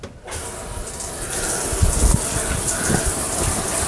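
Kitchen faucet water running into the stainless sink and down through the newly fitted drain baskets and PVC drain, heard from under the sink. It starts about half a second in and builds to a steady rush, with a couple of low thumps about two seconds in.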